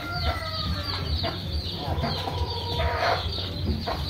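Several birds calling at once: rapid short high chirps throughout, with a few longer held notes around the middle.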